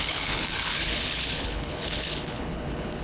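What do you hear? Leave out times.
Makeshift rain stick being tipped, its filling trickling through in a rustling, crackling rush.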